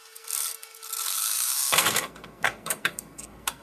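Usha sewing machine running to sew a short straight seam through fabric, starting about a second in and going for a second or two, followed by a few sharp clicks.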